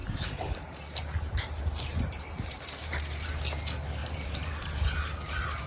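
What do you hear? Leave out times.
A Siberian husky and a yellow Labrador puppy tugging at a rope toy, with low play growling and the small clinks of their collar tags jingling.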